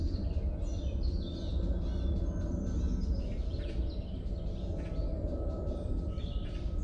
Simply think this could be our home. It would be only the right words I could use.
Goussainville Vieux-Pays is the name of this village. It's nearly a dead city.
During the year 1973, ADP (meaning Paris Airports) built the Roissy airport. Goussainville Vieux-Pays is exactly below the called '27L' take-off runway of the airport. The area is classified as an "intense noise" landscape. All the year 1973, ADP made proposals to buy the houses, double price compared to the normal price. Initially populated 1000 inhabitants, a large part of the village moved. On the same time, the 3 June 1973, the Tupolev plane Tu-144S CCCP-77102 crashed just near the old village, on the occasion of Bourget show, destroying a school. It made a large trauma.
During the 1974 year, 700 inhabitants leaved. All houses were walled with blocks. But 300 inhabitants absolutely refused to leave. Actually, Goussainville Vieux-Pays is a strange landscape. Nothing moved during 44 years.